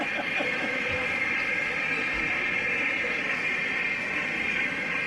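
Steady background hubbub of a busy exhibition hall, with indistinct crowd chatter.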